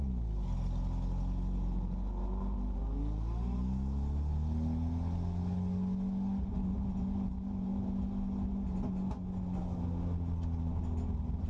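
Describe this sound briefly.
Sport compact dirt-track race car's engine heard from inside the cockpit, loud and continuous. Its pitch climbs and drops back several times as the car pulls away.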